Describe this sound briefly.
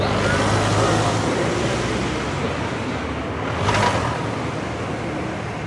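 Outdoor ambience.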